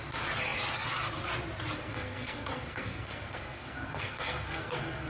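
Hot oil with a spoonful of starch stirred in, bubbling and crackling in a nonstick frying pan as it comes up to frying heat, while a metal spoon stirs and clicks against the pan a few times. A steady low hum runs underneath.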